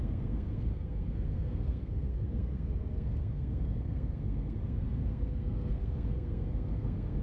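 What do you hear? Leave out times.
Steady cabin noise of a jet airliner on its descent, heard from a seat over the wing: a loud, even rumble of engines and airflow with a faint steady hum above it.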